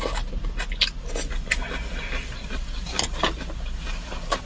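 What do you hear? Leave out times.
Close-miked chewing and biting of a mouthful of pork wrapped in a cabbage leaf, with crisp crunches and wet mouth clicks.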